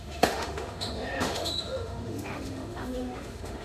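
A tennis serve: a sharp racket-on-ball hit about half a second in, then a second, softer ball impact about a second later. People are talking in the background.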